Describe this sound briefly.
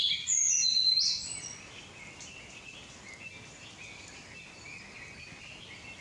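Male blue-and-white flycatcher singing.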